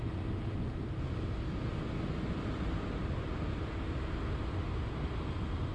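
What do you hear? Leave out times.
Motorcycle riding at a steady cruising speed: heavy wind rush on the microphone over the engine's even drone. The engine note holds steady with no gear changes or revving.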